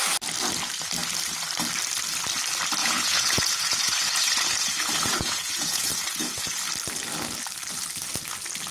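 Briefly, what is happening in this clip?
Peanuts, dals, green chillies and curry leaves sizzling in hot oil in a nonstick kadai for a South Indian tempering, stirred with a slotted spatula that gives occasional clicks and scrapes against the pan.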